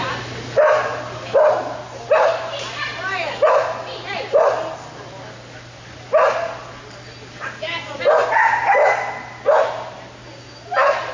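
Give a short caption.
Dog barking repeatedly while running an agility course.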